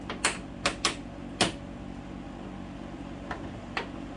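Plastic trim removal tool prying a 2019 Ford F-150's front trim panel off its clips: a quick run of five sharp plastic clicks and snaps in the first couple of seconds, then a few fainter clicks near the end.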